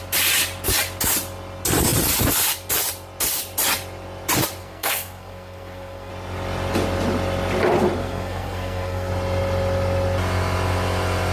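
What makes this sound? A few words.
spray gun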